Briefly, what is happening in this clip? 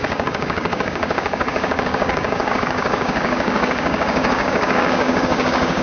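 Helicopter rotor and turbine engine running steadily, heard from on board with the doors off, with a fast, even rotor beat under a constant rush of noise.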